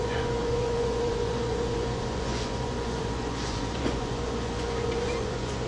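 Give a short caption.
Steady drone of running workshop machinery with a constant mid-pitched whine.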